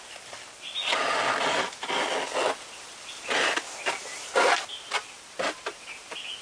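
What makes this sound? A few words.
sandpaper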